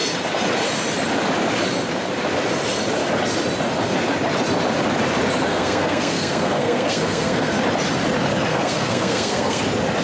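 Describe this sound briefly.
Freight cars of a mixed freight train rolling past at close range, the wheels clacking steadily over the rail joints.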